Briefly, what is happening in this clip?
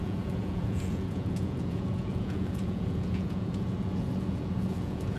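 Fire engine running steadily with a low rumble, with a few short hissing bursts over it.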